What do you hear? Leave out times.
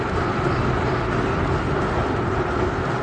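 Motorcycle riding at steady cruising speed: the engine's drone mixed with steady wind rush on the microphone.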